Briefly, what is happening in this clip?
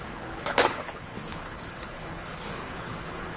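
Light metallic clicks and clinks of parts and tools being handled in a vehicle's engine bay.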